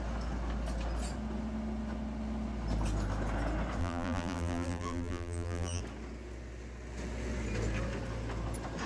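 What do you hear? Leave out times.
Heavy diesel construction machinery running steadily under load, with scattered metallic clanks.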